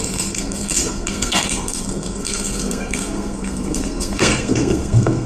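Eating by hand at a table: lettuce leaves and crisp fried fish being torn, handled and chewed, a scatter of short crackles and clicks with one louder snap about four seconds in.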